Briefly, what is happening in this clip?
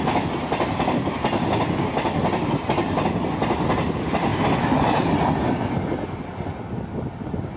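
A locomotive horn sounds long as an express train closes in, its pitch dropping as it passes.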